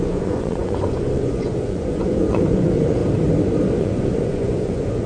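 A steady low rumble of background noise, with no clear bird calls.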